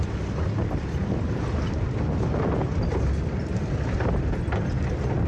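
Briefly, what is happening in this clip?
Loud wind buffeting the phone's microphone from riding in an open vehicle, a steady low rumble with a few light knocks and rattles.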